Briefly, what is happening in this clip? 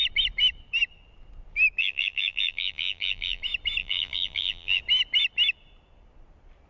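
Female osprey calling.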